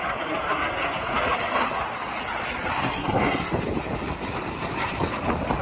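Jet noise from the Red Arrows' BAE Hawk T1 jets flying past, a steady rushing sound that grows louder about halfway through, with gusty wind buffeting the microphone.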